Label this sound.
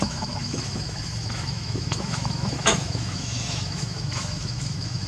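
insects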